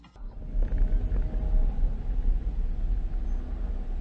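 Steady low rumble of a car's engine and tyres on the road, picked up by a dashcam microphone inside the cabin. It starts about half a second in.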